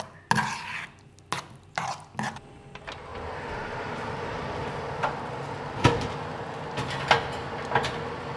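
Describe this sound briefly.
Kitchen utensils and cookware clattering and knocking several times.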